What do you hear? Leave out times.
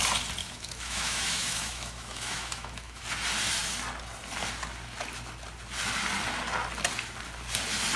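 Rubber-gloved hands squeezing wet waffle heart sponges and foam grout sponges soaked in soapy cleaning products: squelching and sloshing of foamy liquid that comes in waves, with scattered sharp crackles.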